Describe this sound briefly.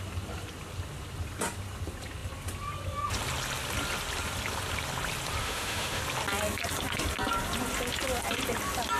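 Breadfruit slices deep-frying in a wok of hot oil.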